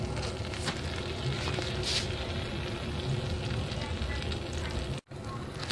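Melted margarine sizzling steadily in a frying pan under a heap of flour at the start of a roux, over a gas burner. The sound drops out for an instant about four and a half seconds in.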